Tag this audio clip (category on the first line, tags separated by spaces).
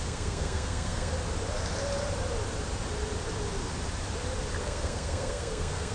Soundscapes > Nature
alice-holt-forest artistic-intervention